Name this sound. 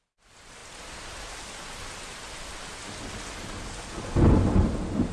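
thunderstorm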